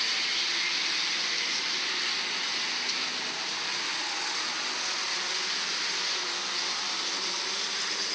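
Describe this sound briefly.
A pack of stock cars racing around an oval, their engines running together in a continuous din, with engine notes rising and falling as cars pass.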